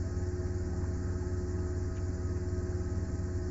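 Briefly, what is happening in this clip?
Steady background hum with a constant high drone above it, unchanging throughout; the dog's chewing is not clearly heard over it.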